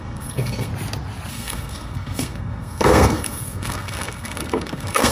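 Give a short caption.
Flat cardboard boxes being handled and unpacked on a ute's tray.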